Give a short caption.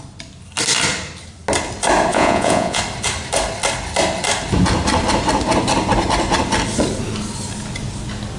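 Chef's knife chopping on a wooden cutting board: a knock as the board is set down.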